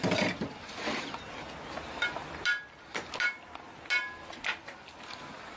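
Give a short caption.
Fired clay bricks and a steel trowel clinking and knocking as bricks are set by hand, a dozen or so sharp strikes at uneven intervals, several with a short ringing tone.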